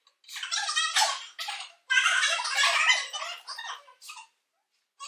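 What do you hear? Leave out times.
Girls' voices laughing and exclaiming in loud outbursts, with pauses between, while one stuffs marshmallows into her mouth.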